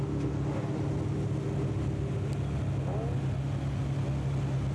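Ferrari 458 Italia's 4.5-litre V8 idling with a steady, even hum.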